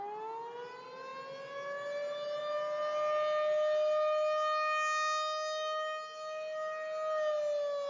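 Rotating outdoor tornado warning siren on a pole sounding a tornado warning: it winds up from a low pitch over about three seconds, holds a steady wail, and starts to wind down near the end. Its loudness swells and dips as the horn turns.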